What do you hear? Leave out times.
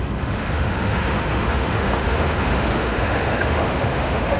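BYD electric garbage truck driving off at low speed: a steady hiss from its drive and tyres on the brick paving, with no engine note.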